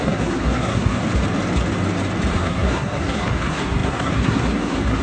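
Rice combine harvester running while cutting the crop: its engine and machinery make a steady din with a low rumble underneath.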